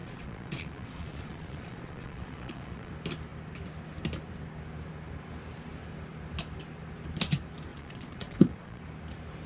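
Small clicks and taps of metal hex drivers and small plastic and metal RC car parts being handled on a workbench mat, with a louder knock about three-quarters of the way through and a brief rustle near the end.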